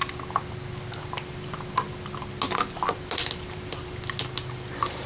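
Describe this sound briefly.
Dachshund biting and chewing at a crunchy treat.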